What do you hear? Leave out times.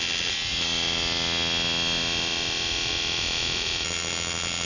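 Electric tattoo machine switched on and buzzing steadily at an even pitch as it works on skin.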